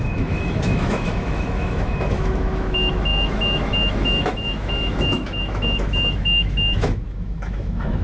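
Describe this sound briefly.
Tram door warning signal.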